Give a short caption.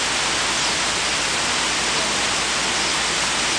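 A steady, even hiss that holds at one level throughout, with no clear bird calls standing out.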